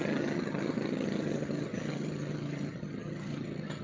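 Small single-cylinder underbone motorbike engine running at a steady idle, cutting off abruptly near the end.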